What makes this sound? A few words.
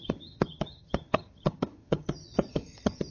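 hoofbeats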